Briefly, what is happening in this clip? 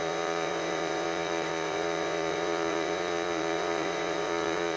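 K&B .61 two-stroke glow-fuel model airplane engine catching at once on an electric starter, revving up and running at high speed with a steady note.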